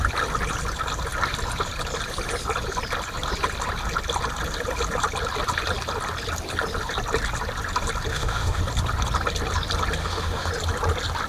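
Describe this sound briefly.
Shallow woodland stream trickling steadily over leaves and stones, with a few brief high chirps, some in pairs, at intervals.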